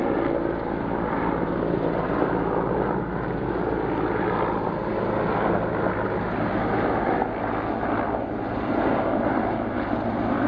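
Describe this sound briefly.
Bundeswehr CH-53 heavy transport helicopter flying overhead, its rotors and engines giving a loud, steady low hum.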